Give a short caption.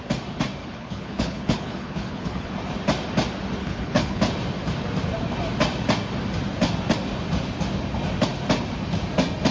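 WAP-7 electric locomotive and its express train passing on the adjacent track inside a rock tunnel.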